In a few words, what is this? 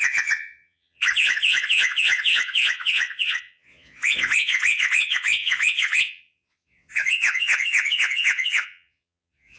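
bulbul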